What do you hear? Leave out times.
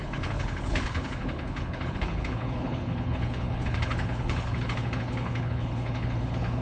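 Scania K310UB city bus heard from inside the cabin while moving, its rear-mounted five-cylinder diesel running with a steady low drone.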